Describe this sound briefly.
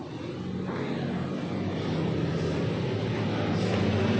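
Road traffic.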